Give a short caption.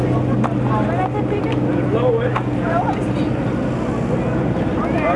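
Indistinct voices of people around, with no clear words, over a steady low hum, and a few light clicks.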